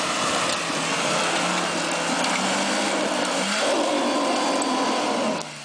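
Suzuki Jimny's engine revving hard under load as the 4x4 claws up a steep muddy slope. The pitch climbs slowly, then the revs drop off sharply about five and a half seconds in.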